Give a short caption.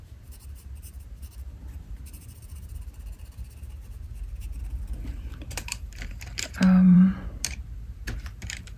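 Soft-core coloured pencil (Prismacolor Premier, burnt ochre) scratching faintly on paper in short shading strokes, over a low steady hum.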